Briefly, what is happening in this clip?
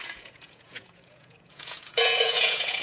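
Freshwater snails (ghonghi) clattering and clinking in their shells as they are poured from one stainless-steel bowl into another.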